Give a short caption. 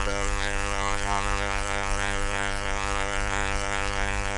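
Steady electrical mains hum and buzz from the stage sound system: a low drone with a dense stack of overtones that holds unchanged.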